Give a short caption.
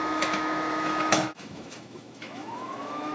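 Toy vacuum cleaner's small motor running with a steady whir and a few light plastic clicks.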